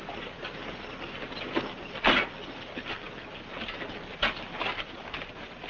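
A scattering of irregular knocks and thumps, the loudest a little over two seconds in, over a steady hiss.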